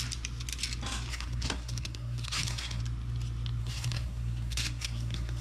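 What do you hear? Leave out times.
Plastic anti-static pouch crinkling and crackling as it is handled and cut open with a utility knife, with irregular sharp crackles and scraping throughout. A steady low hum runs underneath.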